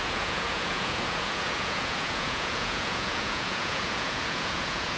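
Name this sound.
river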